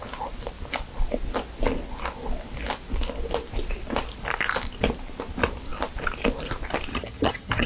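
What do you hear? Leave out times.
A person biting and chewing a corn cheese financier, a small butter cake, picked up close by a clip-on microphone: many small clicks of chewing.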